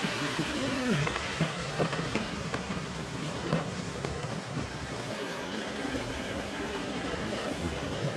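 Steady, even rush of fast-flowing river water through a rapid.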